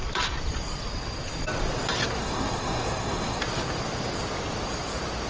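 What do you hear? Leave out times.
A metal spoon clinking and scraping on a stainless steel tray a handful of times as cooked fish is picked off the bones, with insects chirping steadily in the background.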